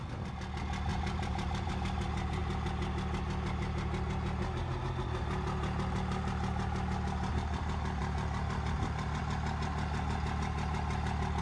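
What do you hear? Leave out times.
Vehicle engine running steadily at idle: a low, even drone with a fast regular pulse.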